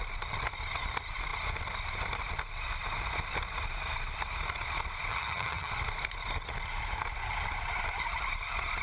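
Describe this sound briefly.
Traxxas Bandit RC buggy with a brushless motor driving over rough dirt, heard from a camera mounted on the car: a continuous rattling drivetrain and tyre noise, with the motor whine rising and falling with the throttle.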